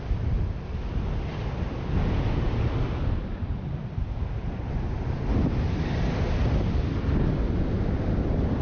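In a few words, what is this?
surf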